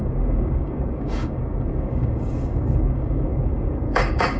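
A makeup brush tapped against the edge of an eyeshadow palette to knock off excess powder: about four quick, sharp clicks near the end. A steady low background rumble runs underneath.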